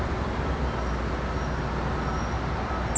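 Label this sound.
ground squirrel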